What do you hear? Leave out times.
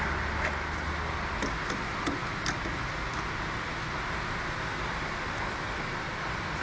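Steady rushing background noise in a repair shop.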